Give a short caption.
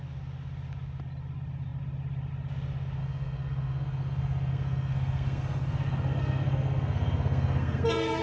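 EMD WDP-4 diesel locomotive hauling a passenger train, its engine drone growing steadily louder as it approaches.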